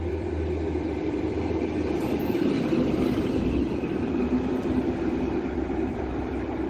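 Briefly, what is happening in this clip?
Class 73 electro-diesel locomotive running light engine.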